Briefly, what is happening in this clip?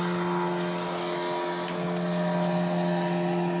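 A steady mechanical hum, like a motor running, holding the same low drone and overtones without change.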